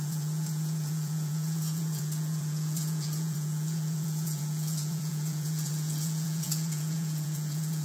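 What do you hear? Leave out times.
Turmeric grinding plant running: a loud, unchanging machine hum as the screw feeder in the hopper turns through dried turmeric fingers, with faint scattered clicks over it.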